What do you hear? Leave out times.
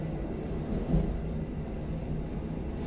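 Passenger train coaches running along the track, heard from the rear of the last car.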